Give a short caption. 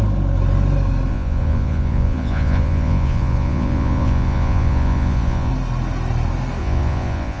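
JCB 3DX backhoe loader's four-cylinder diesel engine running under load as the front loader bucket is worked, its note rising and falling.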